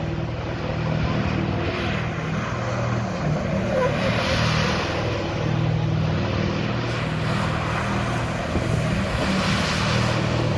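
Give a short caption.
Scania 144's V8 turbo diesel held at high, steady revs through a long burnout, the rear tyres spinning and smoking on the tarmac.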